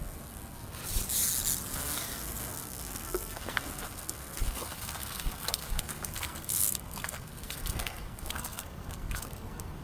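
Shallow river water trickling and sloshing, with a few short splashes as a hooked trout is drawn in at the surface.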